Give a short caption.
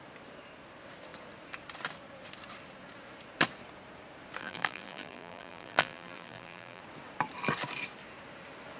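A scattered series of sharp knocks and clinks, about a dozen, irregularly spaced: split firewood and cooking gear being handled, wood on wood and metal tableware.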